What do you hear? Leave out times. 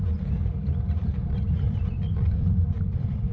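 Steady low rumble of wind buffeting a moving camera's microphone during a bicycle ride uphill, with road noise under it. Faint high chirps come and go above the rumble.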